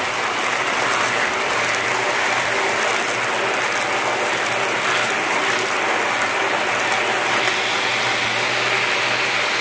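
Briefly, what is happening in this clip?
Electric hand (immersion) blender running in a plastic jug, its blade chopping carrot pieces in water into a pulp.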